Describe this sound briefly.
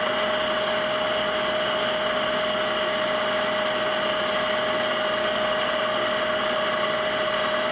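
Traub TNS-26-DGY CNC turning center running under power, a steady machine hum with a constant whine that does not change.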